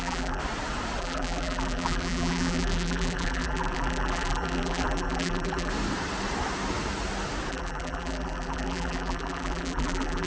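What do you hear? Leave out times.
City street traffic: a continuous low rumble of passing cars and other motor vehicles.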